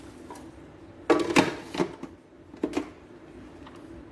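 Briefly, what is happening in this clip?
Biscuit packet wrappers crinkling and biscuits clattering into a plastic food processor bowl, with several sharp clicks.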